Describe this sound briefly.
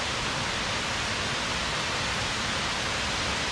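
Steady rushing of a waterfall, growing gradually louder.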